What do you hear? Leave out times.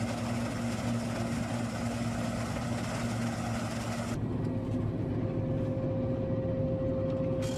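New Holland TX62 combine harvester running under load, heard from inside the cab: a steady machine drone with a constant hum and whine.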